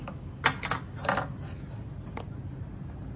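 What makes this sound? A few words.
coffee equipment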